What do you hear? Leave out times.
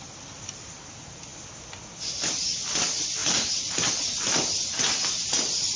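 Hobby servos of a 3D-printed hexapod robot whirring as it walks, with a fast run of ticks from its plastic feet and joints on concrete.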